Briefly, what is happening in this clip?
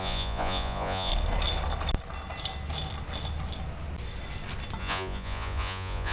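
A spatula stirring and scraping black sesame seeds and chopped walnuts around a steel kadai as they dry-roast, with the seeds and nuts rustling against the metal and an occasional clink.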